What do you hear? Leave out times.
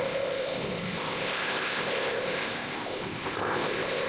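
Upright bagless vacuum cleaner running steadily, its head pushed back and forth through a heap of confetti, beads and small plastic bits that rattle up the suction into the bin.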